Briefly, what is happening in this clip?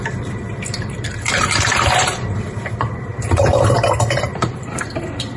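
Ladlefuls of amazake, rice grains in liquid, poured through a funnel into a plastic bottle.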